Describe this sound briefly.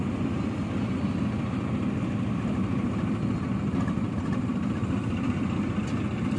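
JCB backhoe loader's diesel engine running steadily under load while digging and loading gravel.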